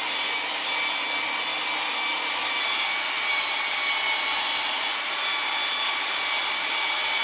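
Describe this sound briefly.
Handheld electric polisher spinning a 50-grit diamond disc against a steel plate to grind its surface flat: a steady motor whine over the hiss of the disc rubbing on the metal.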